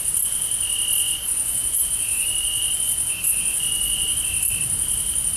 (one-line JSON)
{"title": "Ellend, Hangfarm, Magyarország - Crickets of the nightfall", "date": "2019-09-06 19:50:00", "description": "High-pitched crickets over mass of crickets sound in a small forest. One can listen to them only on the end of the day.", "latitude": "46.06", "longitude": "18.38", "altitude": "163", "timezone": "Europe/Budapest"}